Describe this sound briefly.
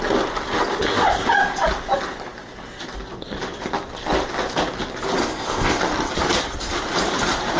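Wrapping paper crinkling and tearing as a beagle rips open a wrapped gift, a steady run of crackles and rips with short pauses.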